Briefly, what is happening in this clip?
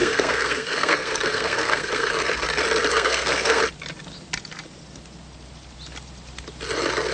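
Hand-cranked wooden box coffee grinder grinding beans.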